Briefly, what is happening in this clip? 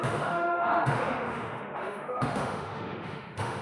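Basketballs bouncing on a hard court floor.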